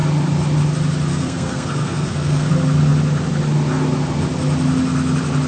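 Prismacolor coloured pencil scratching back and forth on paper, layering a dark background, over a steady low hum.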